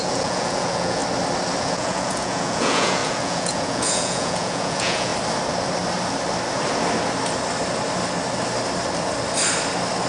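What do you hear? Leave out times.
A steady background noise at a tabletop grill, with a few short clinks of metal chopsticks and tongs against dishes.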